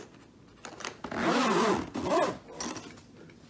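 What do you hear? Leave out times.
Zippers on a Milwaukee PACKOUT nylon tool backpack being pulled along their tracks in separate runs.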